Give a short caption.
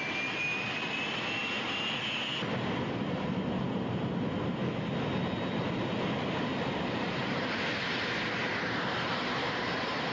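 Jet airliner engine sound on the soundtrack of a 1980s Nike Air Jordan TV commercial, played back.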